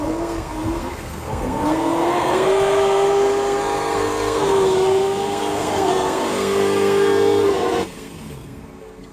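Toyota 4Runner engine revving hard as its tyres spin in deep snow. The note rises, holds high and steady, dips briefly, then cuts off sharply about eight seconds in.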